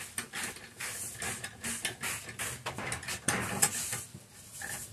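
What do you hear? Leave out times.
Metal clicks and clinks of a T-handle socket wrench working bolts on a scooter, with tool and loose metal parts knocking together.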